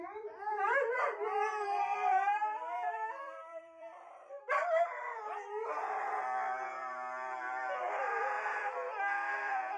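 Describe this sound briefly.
Several huskies howling together in long wavering calls that overlap and glide up and down in pitch.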